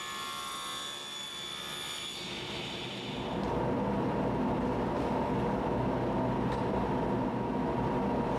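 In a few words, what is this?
table saw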